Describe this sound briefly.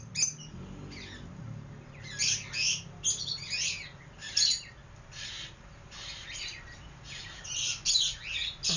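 Cockatiels squawking and chirping: short, shrill calls in clusters of a few at a time, repeating on and off throughout.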